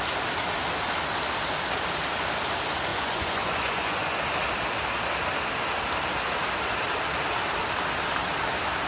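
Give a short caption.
Heavy rain falling steadily: an even, unbroken hiss of rain on the ground, grass and surfaces.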